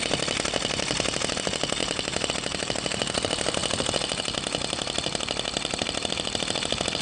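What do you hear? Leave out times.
Star Power vacuum (flame-licker) model engine running steadily, fired by an alcohol burner flame drawn in through its port. It makes a rapid, even clatter of clicks.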